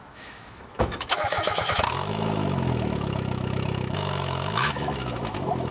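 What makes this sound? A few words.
car engine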